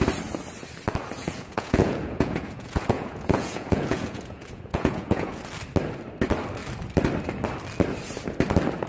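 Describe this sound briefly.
Weco Scorpion firework battery firing: a rapid, continuous run of shots launching and bursting, one after another.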